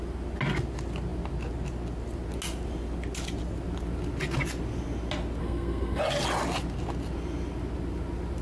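Clicks and knocks of locking pliers holding a nail being set down and positioned on a wooden board, the sharpest knock about half a second in, then a short scrape a little past the middle.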